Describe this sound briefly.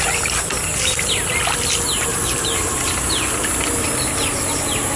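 Outdoor field ambience: a steady high-pitched insect drone with many short chirps. Beneath it are splashing and rustling as bare feet and hands move through shallow muddy water and wet grass.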